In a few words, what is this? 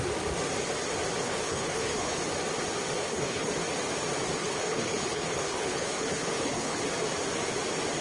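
waterfall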